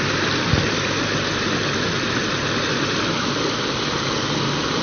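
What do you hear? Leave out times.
Creek water rushing and splashing over small rock ledges in a shallow riffle, a steady, even rush.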